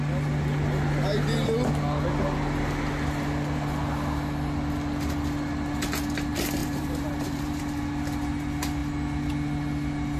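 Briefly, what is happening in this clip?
A vehicle engine idling with a steady low hum, broken by a few sharp knocks and clatters.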